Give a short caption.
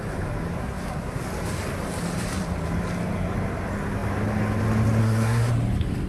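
Safari four-wheel-drive's engine running as it drives over a muddy grassland track, with wind buffeting the microphone held out of the window.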